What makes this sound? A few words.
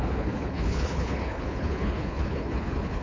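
subway train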